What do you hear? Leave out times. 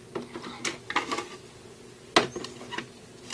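Scattered light clicks and taps, about half a dozen.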